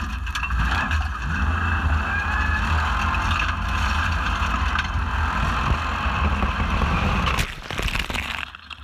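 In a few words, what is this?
off-road buggy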